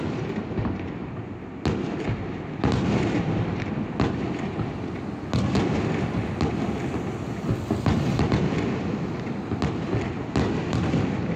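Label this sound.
fireworks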